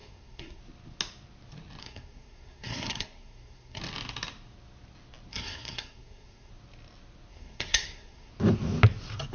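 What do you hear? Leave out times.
Hand-tool handling: small clicks and rubbing as slip-joint pliers work the brass fitting on a dishwasher's water inlet valve.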